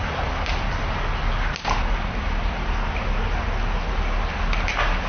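Steady outdoor background hiss with a few sharp clicks, about a second in, just before two seconds and twice near the end.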